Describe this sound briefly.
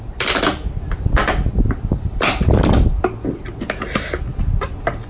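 Close-up eating sounds of sauce-covered shrimp.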